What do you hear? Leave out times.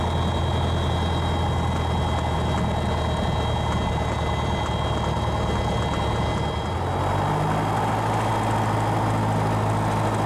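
Piper PA-28's piston engine and propeller heard from inside the cockpit while taxiing.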